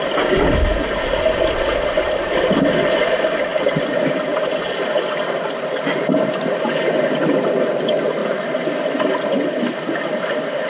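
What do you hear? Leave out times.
Muffled underwater noise picked up by a camera on the pool floor: water churned by players' fins and rising air bubbles, with a steady hum underneath. Scattered dull knocks come through about a dozen times.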